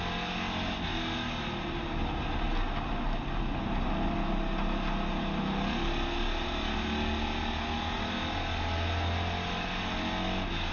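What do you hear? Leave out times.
Hobby stock race car's engine heard from inside the car, running hard at race pace.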